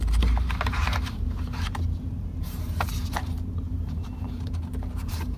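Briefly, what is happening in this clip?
Handling sounds of a smartwatch's cardboard box and its molded insert: scattered light clicks and taps with a few brief rustling scrapes as the insert is lifted out and set back down, over a steady low hum.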